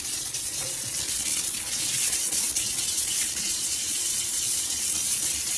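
Kitchen faucet running, a thin stream of water splashing steadily into a stainless steel sink.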